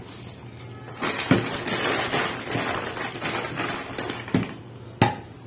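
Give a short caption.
Kitchen handling sounds on a wooden board over bread dough.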